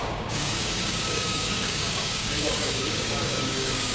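A steady hiss of rushing air. It drops out briefly right at the start and comes back about half a second in.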